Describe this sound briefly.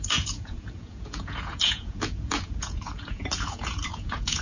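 Close-up eating sounds of roasted chicken and fried potatoes: chewing and biting with irregular sharp crunches and mouth clicks.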